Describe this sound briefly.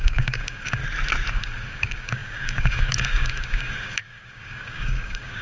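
Mountain bike descending a rough dirt trail: the bike rattling and clattering with many sharp knocks over rocks and roots, under rumbling wind on the microphone.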